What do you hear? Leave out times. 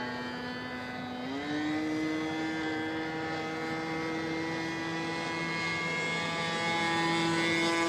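Engine of a radio-controlled model airplane flying overhead, a buzzing drone that slowly slides down and up in pitch as the plane passes.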